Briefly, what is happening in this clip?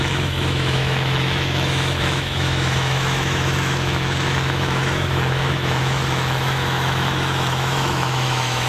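Ford TW-25 tractor's six-cylinder turbo diesel running flat out under heavy pulling load, its note held loud and steady.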